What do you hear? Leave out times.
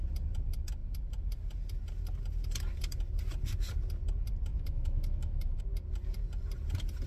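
Car engine running, heard from inside the cabin as a steady low rumble, with scattered faint clicks over it.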